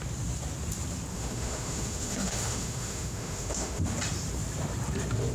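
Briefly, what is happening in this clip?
Scattered knocks and clicks of an acoustic guitar and gear being handled.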